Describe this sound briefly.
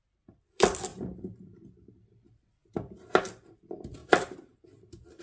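Chef's knife cutting a raw Hokkaido pumpkin on a wooden cutting board: crunchy strokes through the firm, unpeeled flesh, each ending in a sharp knock of the blade on the board.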